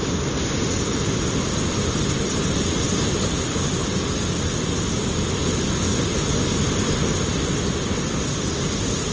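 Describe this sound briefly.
Heavy hail mixed with rain pelting a timber deck, a covered barbecue and a lawn, making a dense, steady noise of countless small impacts.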